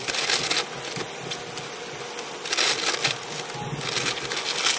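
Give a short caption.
Plastic mailing bag crinkling as clothes are pushed into it, in short bursts.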